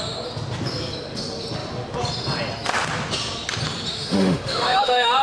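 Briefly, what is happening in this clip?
Basketball being dribbled on a hardwood gym floor, with shoes squeaking and players calling out, echoing in a large sports hall.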